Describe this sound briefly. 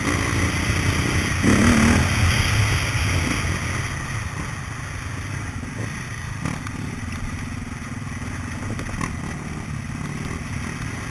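Off-road dirt bike engine heard from a camera mounted on the bike.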